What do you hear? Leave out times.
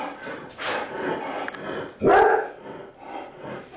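German Shepherd dog barking repeatedly.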